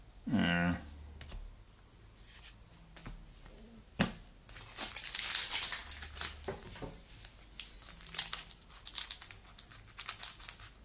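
Foil wrapper of a trading-card booster pack crinkling and crackling as it is handled and torn open. The crackling is densest about four and a half to six and a half seconds in, with scattered crackles after it and a single sharp click just before it starts.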